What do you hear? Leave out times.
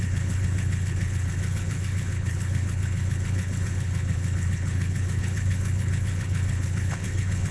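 Built 468 cubic-inch big-block Chevy V8 in a 1968 Chevrolet Chevelle idling steadily through long-tube headers and dual exhaust, with no revving.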